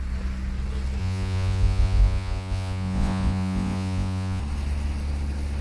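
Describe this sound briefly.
City waterfront ambience: a steady low rumble.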